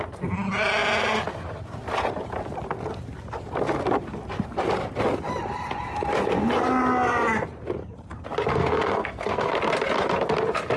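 Sheep bleating: two long, wavering calls about five seconds apart, with a stretch of rustling noise near the end.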